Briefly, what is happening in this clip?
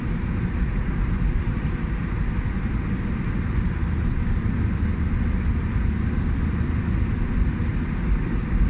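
Inside a car's cabin at highway speed.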